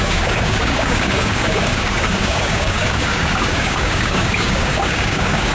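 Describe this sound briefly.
Steady rush and trickle of running water, even throughout with no separate splashes standing out.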